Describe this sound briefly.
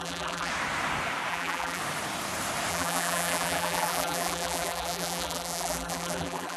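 Road traffic on a busy motorway, cars and trucks passing in a continuous stream. The noise swells and fades as individual vehicles go by.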